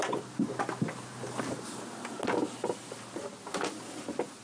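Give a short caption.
A few scattered light clicks and taps, the sound of objects being handled and set down, over a faint steady hum.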